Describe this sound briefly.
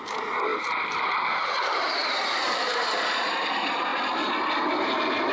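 Jet noise from a Lockheed Martin F-35B Lightning II's single turbofan engine during a display pass.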